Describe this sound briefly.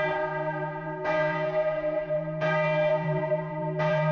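Bell 2 of the parish church of Sts. Anthony Abbot and Christina in St. Christina in Gröden, a large bronze swinging bell, ringing alone.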